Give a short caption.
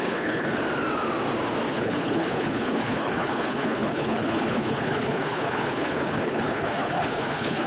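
E231 series electric commuter train pulling out of an underground station: the running noise of the cars under a traction-motor whine in several tones that rise slowly as it gathers speed.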